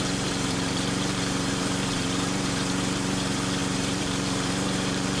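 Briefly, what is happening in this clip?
Miniature DIY water pump switched on: a few clicks.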